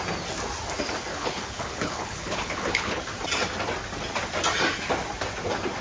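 Fritters sizzling in mustard oil on a flat pan over a wood fire: a steady hiss with scattered crackles, and a few sharper clicks of a metal spatula against the pan.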